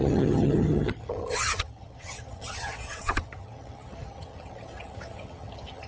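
A hooked fish splashing at the water's surface for about the first second, then scraping and rustling with a sharp click a little past three seconds as the fish is drawn in past dry reeds.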